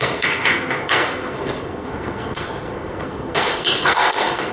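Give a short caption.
Hand tools and metal motorcycle parts clinking and clattering: a few light clicks.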